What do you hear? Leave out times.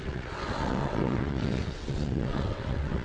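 Wind buffeting the microphone of a handlebar-mounted camera on a moving mountain bike, a steady low rumble with the noise of the tyres on the paved road.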